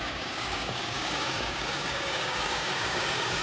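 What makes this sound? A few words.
firework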